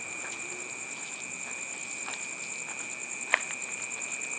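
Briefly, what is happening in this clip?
Crickets trilling steadily in a night chorus at two pitches, one high and one much higher.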